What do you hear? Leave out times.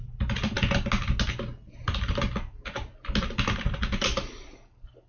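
Typing on a computer keyboard.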